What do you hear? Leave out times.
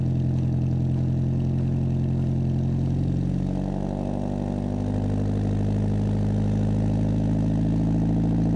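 Exhaust of a 1996 Toyota Corona Exsior through a loud aftermarket muffler. The engine idles.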